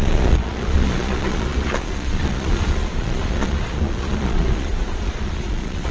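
Steady rush and low rumble of water streaming past a MOD70 racing trimaran's hull at speed, heard inside the cabin, with a few faint knocks.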